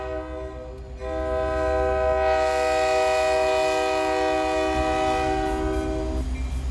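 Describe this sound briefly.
Diesel freight locomotive passing close with its engine running, sounding its multi-note air horn.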